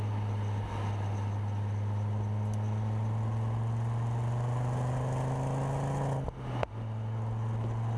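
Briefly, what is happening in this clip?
Tuned Ford Focus RS Mk2's turbocharged five-cylinder engine, with a Mountune 420 bhp conversion and full Milltek exhaust, heard from inside the cabin at speed on track.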